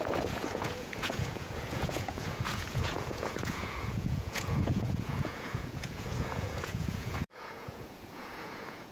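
Footsteps of a hiker walking on a dry leaf-litter forest trail, an irregular run of steps for about eight seconds. They stop at a sudden cut and a fainter steady hush follows.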